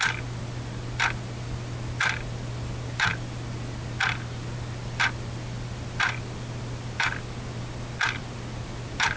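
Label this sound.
clock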